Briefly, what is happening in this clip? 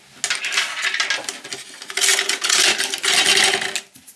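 Objects being handled at a table.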